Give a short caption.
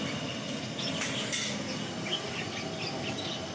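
A large aluminium pot of biryani masala water boiling hard, heard as a steady rumbling noise.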